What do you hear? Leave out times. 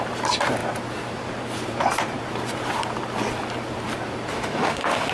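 Scattered light plastic clicks and knocks as a laptop's bottom access cover is pressed down by hand and the laptop is handled. The cover won't snap shut.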